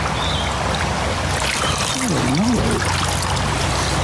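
Steady rush of a shallow creek, with water trickling as a window-screen kick screen is lifted out of it. A brief low voice sound comes about halfway through.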